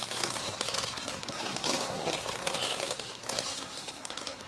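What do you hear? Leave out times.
Clear plastic packaging bag crinkling and rustling as the toy pottery wheel's plastic parts are pulled out of it.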